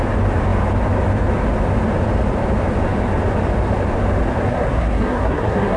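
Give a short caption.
Road traffic.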